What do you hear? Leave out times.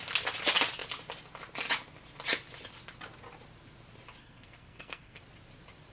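Foil ration packets crinkling and rustling in scattered short bursts, with quiet gaps between, as small packets of instant coffee are handled and emptied into paper cups.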